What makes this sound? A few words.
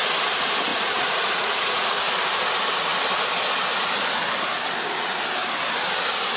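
combine harvester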